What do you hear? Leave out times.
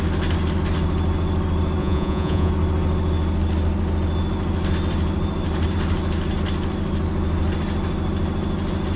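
Bristol LH single-deck bus engine running steadily under way, heard from inside the saloon, with intermittent high rattles.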